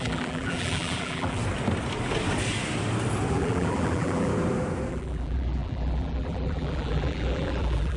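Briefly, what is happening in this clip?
Automated side-loader garbage truck pulling up to the curb with its air brakes hissing. Its engine revs and the hydraulic arm whines steadily while it lifts and empties a wheeled trash cart with clanks and knocks.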